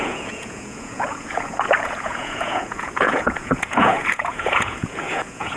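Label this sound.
fish splashing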